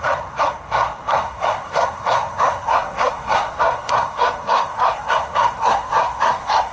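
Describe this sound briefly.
Sound decoder of a Bachmann 2-8-0 model steam locomotive.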